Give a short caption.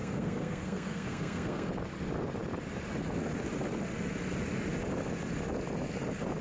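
Steady, loud wind noise on the microphone of a moving motorbike, over the running engines of the motor scooters around it.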